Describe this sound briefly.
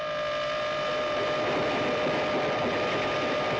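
A train running past, rumbling.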